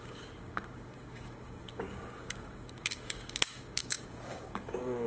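Alaskan king crab leg shells cracking and snapping as they are broken by hand and the meat is pulled out. The sharp cracks come in ones and twos, with a quick run of them about two and a half to three and a half seconds in.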